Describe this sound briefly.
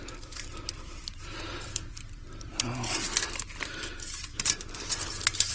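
Irregular light metallic clicks and clinks scattered throughout, like keys or small metal gear being handled.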